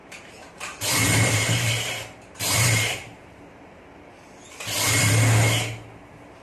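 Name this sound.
sewing machine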